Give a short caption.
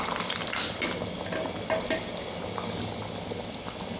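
Thick rice-and-milk pudding bubbling and plopping in a metal pot as a spatula stirs it, with scattered clicks and scrapes of the spatula against the pot.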